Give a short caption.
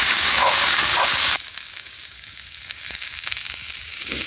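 Chopped vegetables sizzling in a cast-iron frying pan over a campfire while being stirred with a wooden spatula, growing louder.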